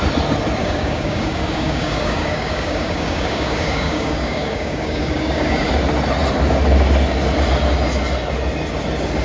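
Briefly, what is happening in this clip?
Empty autorack freight cars rolling past.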